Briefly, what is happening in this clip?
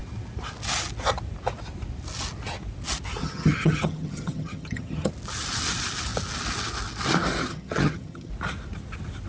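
Fingers poking, pressing and stretching slime in a plastic tub: soft crackles, pops and tearing sounds.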